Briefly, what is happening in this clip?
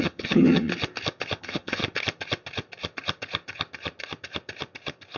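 A tarot deck shuffled by hand, overhand.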